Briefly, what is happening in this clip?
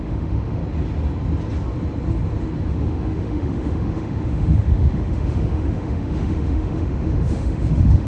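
Double-deck electric passenger train passing slowly on the tracks: a steady low rumble and motor hum, with scattered brief high clicks and squeaks from the wheels.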